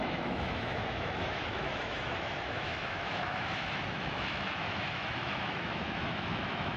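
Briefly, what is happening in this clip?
Southwest Boeing 737 jet landing: a steady engine whine on approach and touchdown.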